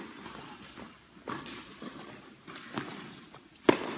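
Tennis rally on an indoor court: the ball is struck and bounces back and forth, a knock every second or so, with the loudest, sharpest pop of a racket hitting the ball close by near the end.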